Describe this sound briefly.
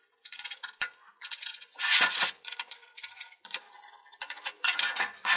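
A small screwdriver turning out the tiny screws on the plastic underside of a Lenovo ThinkPad X230T laptop, in irregular runs of scratchy clicks. Small metal clinks come as the loose screws are picked out and set down.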